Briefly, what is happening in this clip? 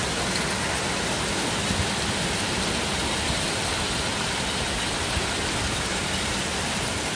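Heavy downpour of rain mixed with hail pelting a street and a concrete rooftop ledge: a steady, dense hiss without a break.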